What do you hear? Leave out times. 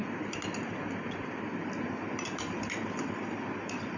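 Light, irregular clinks and taps against a glass tumbler, about nine in all, as cubes of red jelly are added to it, over a faint steady hiss.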